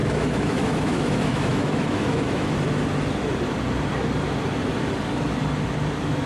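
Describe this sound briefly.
DB class 425 electric multiple unit running through the station tracks below.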